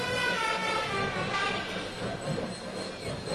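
A marching band playing in the street: held notes for about two seconds, giving way to a noisier mix about halfway through.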